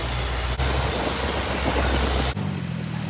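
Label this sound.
boat engine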